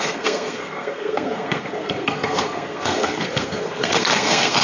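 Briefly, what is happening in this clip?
Folded paper packet crinkling and rustling as fingers handle and unfold it.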